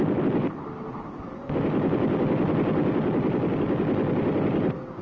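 Helicopter in flight, heard from inside the cabin with the door open: a steady, dense rotor and engine drone. It drops abruptly in level for about a second near the start and again near the end.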